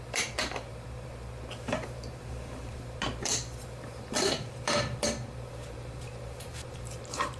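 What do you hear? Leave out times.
Sharp clinks and knocks of kitchen cookware being handled.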